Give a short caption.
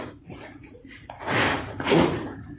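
A cardboard shipping box being opened by hand: faint rustling and small clicks.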